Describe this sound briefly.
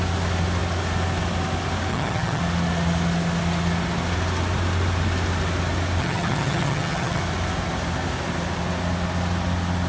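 Kubota DC-70G tracked combine harvester's diesel engine running steadily while the machine cuts and threshes rice.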